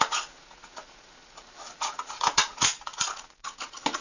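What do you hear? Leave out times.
A thin clear plastic water bottle being cut and handled with scissors: crackling, crinkling plastic and sharp snips.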